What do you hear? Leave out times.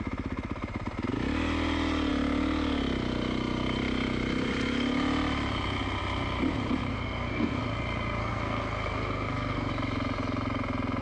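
Honda CRF450R's single-cylinder four-stroke engine running hard as the bike is ridden.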